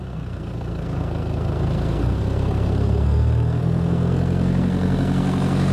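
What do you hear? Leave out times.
M1161 Growler utility vehicle's engine running as the vehicle drives up and passes directly over the camera.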